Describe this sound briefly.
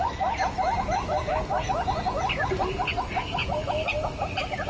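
Natural chorus of wild animal calls: scattered short high chirps and repeated short paired lower calls.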